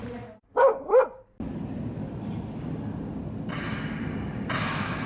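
A dog barks twice in quick succession, two short barks about half a second in.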